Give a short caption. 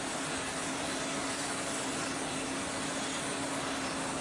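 Steady jet aircraft noise across an airport apron: a continuous rumble and hiss with a steady hum running underneath.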